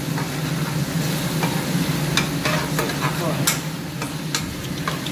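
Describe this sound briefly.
Food frying in oil in a wok with a steady sizzle, while a metal spatula scrapes and stirs it, knocking against the pan with several sharp clinks.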